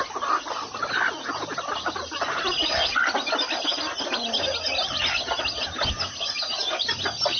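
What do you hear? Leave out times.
A flock of chickens clucking and chirping busily as they feed, with a rooster crowing now and then, over a steady high-pitched hum.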